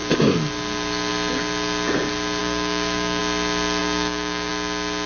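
Steady electrical mains hum with a ladder of overtones, with a few faint short sounds in the first two seconds.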